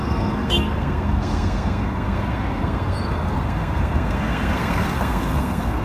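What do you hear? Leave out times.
Steady road-vehicle noise.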